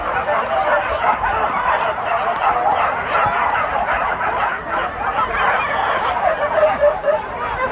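A pack of hunting dogs barking and yelping together in one continuous chorus of many overlapping calls.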